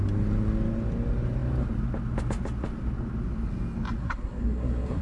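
Mini John Cooper Works (F56) turbocharged four-cylinder with a centre-resonator-delete exhaust in sport mode, heard from inside the cabin. The engine revs up under acceleration, then the exhaust crackles and pops a little after two seconds in, and the engine pulls again near the end.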